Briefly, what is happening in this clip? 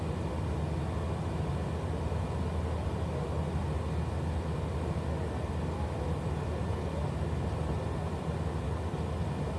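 Steady drone of a jet aircraft in flight, heard from inside: engine and airflow noise as an even, deep rumble that holds unchanged throughout.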